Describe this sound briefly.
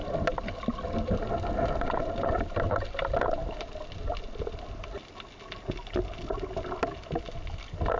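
Muffled underwater sound picked up through a camera housing: water moving and gurgling, with scattered sharp clicks and knocks.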